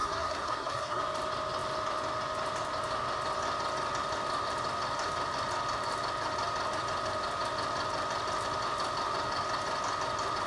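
Vertical milling machine taking a finishing cut with a shell mill across a steel steering arm: a steady whine from the spindle and cutter, with fine rapid ticking from the cutter teeth and chips.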